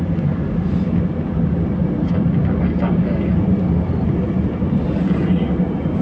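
Steady low rumble of a car's engine and tyres on the road, heard from inside the cabin of the moving car.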